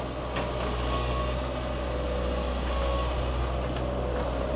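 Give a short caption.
Tracked hydraulic excavator's diesel engine running steadily under load.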